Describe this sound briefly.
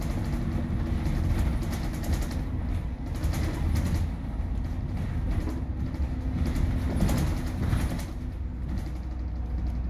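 Cabin sound aboard an Alexander Dennis Trident 2/Enviro 400 diesel double-decker bus on the move.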